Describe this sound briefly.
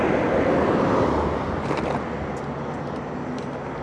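A car going past.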